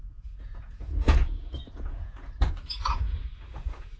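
A few knocks and low thumps, two louder ones a little over a second apart near the middle, over a low rumble.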